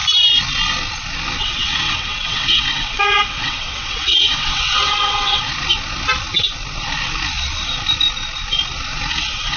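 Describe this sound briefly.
Street traffic heard from a moving motorcycle on a wet road.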